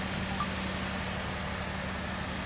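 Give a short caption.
1990 Ford Ranger's 2.9-litre V6 engine idling steadily just after starting, making a little racket, with a slight vibration that the owner puts down to worn motor mounts.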